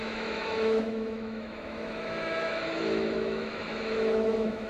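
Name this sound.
string duo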